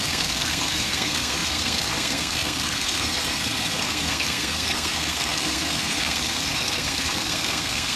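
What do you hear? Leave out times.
Bathtub faucet running, its stream of water pouring into a foam-covered bath as the tub fills: a steady, unchanging splashing.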